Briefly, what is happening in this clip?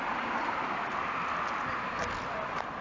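Road traffic noise: a steady rush of passing cars on the street.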